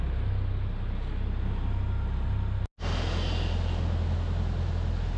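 Boat engine droning steadily under way at trolling speed, with a hiss of rushing water and wind. The sound cuts out for an instant about two and a half seconds in, then comes back slightly stronger.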